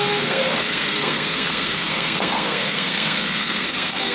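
Hanwoo beef steaks sizzling on a tabletop barbecue grill grate, a steady even hiss.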